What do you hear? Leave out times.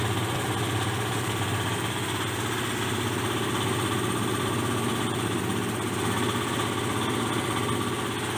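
Stainless steel disk mill running steadily on its small engine while it grinds soaked rice into flour, a continuous even machine drone.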